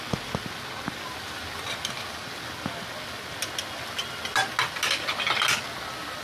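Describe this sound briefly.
Vegetables sizzling steadily in oil in an aluminium pressure cooker, with light clicks as stuffed aubergines are set in.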